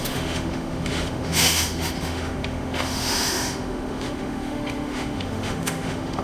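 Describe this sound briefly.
Close-up crunching and chewing of a crisp, batter-fried squash blossom, with many small irregular crackles.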